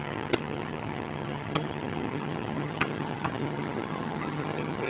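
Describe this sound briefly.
A volleyball being bumped back and forth by hand: four sharp slaps of hands and forearms on the ball, over a steady rush of surf.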